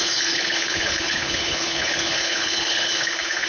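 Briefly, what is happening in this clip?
Electric hand mixer running at a steady speed, its beaters whirring through a runny egg and caramel mixture, with one steady motor hum.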